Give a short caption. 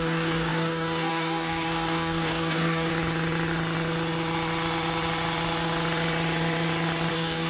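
Small petrol engine of a long-shaft hedge-cutting tool running steadily at high revs as it is worked along a hedge.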